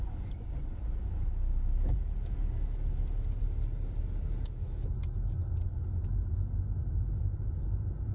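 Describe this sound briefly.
Car driving at low speed, heard from inside the cabin: a steady low rumble of engine and tyre noise, with a few brief clicks or knocks.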